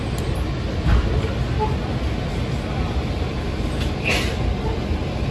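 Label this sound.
train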